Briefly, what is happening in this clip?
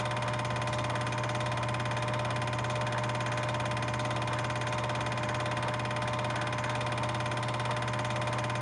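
Loud, unchanging electrical hum and hiss, several constant tones over a steady noise floor: soundtrack noise from an old analogue video recording.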